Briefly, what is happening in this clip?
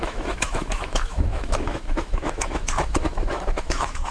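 Close-miked chewing and crunching of crisp buckwheat snowflake-crisp pieces, a dense, irregular run of crunches.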